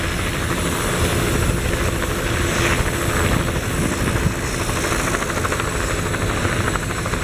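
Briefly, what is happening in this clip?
Turbine helicopters running up close: the steady whine and thrum of engines and turning rotor blades.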